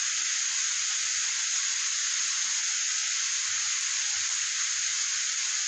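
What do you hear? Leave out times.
Steady rain falling on a wet street: an even, constant hiss with faint scattered ticks of drops.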